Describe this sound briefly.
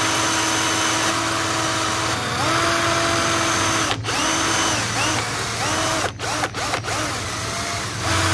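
Handheld electric drill boring small holes through the wooden fork tips of a slingshot, run in a series of bursts, its motor whine rising as it spins up and falling away each time the trigger is released.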